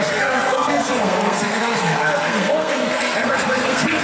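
Many overlapping voices in a busy tournament hall: spectators and coaches shouting and talking over one another, with no single voice standing out.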